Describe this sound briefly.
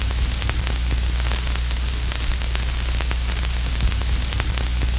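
Steady static hiss over a low hum, with scattered faint crackles and clicks.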